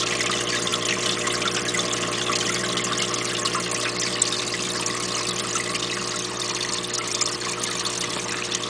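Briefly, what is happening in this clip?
Aquarium water trickling steadily, with a steady low hum underneath.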